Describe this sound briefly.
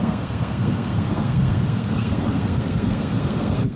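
A steam-hauled passenger train passes: an LMS Fowler 3F 'Jinty' 0-6-0 tank engine, No. 47406, working with its coaches. The wheels rumble steadily on the rails.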